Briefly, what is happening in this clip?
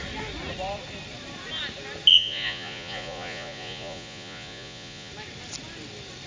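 Outdoor soccer match sound: scattered shouts and voices of players and spectators over a steady open-air background.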